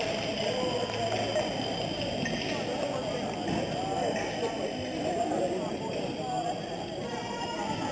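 Indistinct chatter of many voices talking at once in a large sports hall.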